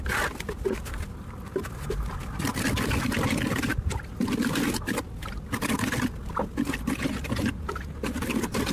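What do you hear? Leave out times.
Trowel scraping and patting wet concrete in a plastic garden-path mould, in irregular strokes, as the surface is smoothed and the stone joints are drawn in.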